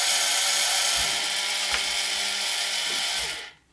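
Two small yellow plastic-gearbox DC motors running together at about 235 RPM, a steady gear whine that cuts off about three and a half seconds in as they are switched off.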